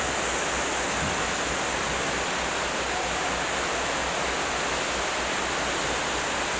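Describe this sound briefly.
Steady rushing noise of wind buffeting the microphone, mixed with the churning water of a cruise ship's wake.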